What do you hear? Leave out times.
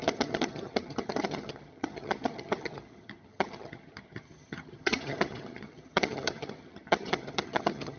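Fireworks display.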